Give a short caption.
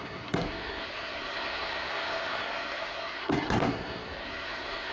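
Aerial fireworks shells bursting.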